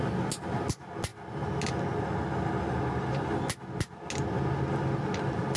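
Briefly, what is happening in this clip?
Hand hammer striking a red-hot steel bar on an anvil.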